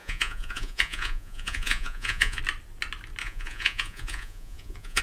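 Fast typing on a ZSA Moonlander split mechanical keyboard fitted with Kailh Box Black linear switches: a quick, steady run of key clacks that starts just after the opening.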